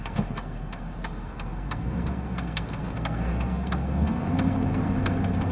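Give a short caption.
Turn-signal relay ticking steadily inside the cab of a vehicle towing a trailer, over road and engine noise.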